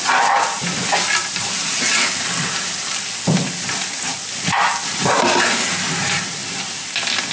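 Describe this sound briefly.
A white spatula stirring and scraping a mix of rolled oats, almonds and hazelnuts through butter-and-sugar caramel in a non-stick frying pan, over a steady sizzle. The spatula scrapes and knocks against the pan at irregular intervals.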